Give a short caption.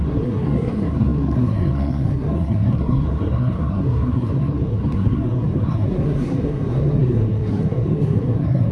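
Siemens Mireo (class 463) electric multiple unit running under full power, heard from inside: a steady low rumble of wheels and running gear with a thin traction-drive whine that climbs slowly in pitch as the train gathers speed.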